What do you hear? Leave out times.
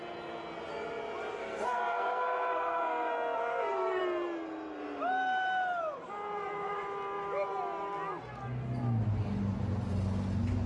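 Ballpark public-address announcer introducing a batter, the drawn-out words echoing around the stadium.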